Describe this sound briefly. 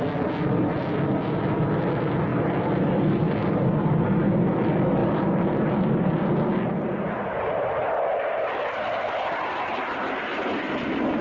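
Dassault Mirage 2000 jet fighter's SNECMA M53 turbofan engine roaring loudly as the jet flies past.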